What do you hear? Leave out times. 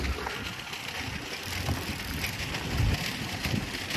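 Racing bullock carts with motorcycles running alongside, heard as a steady rushing din with a gusty low rumble of wind on the microphone and scattered knocks.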